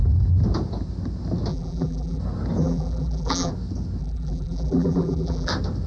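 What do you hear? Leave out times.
A few scattered sharp knocks and clicks.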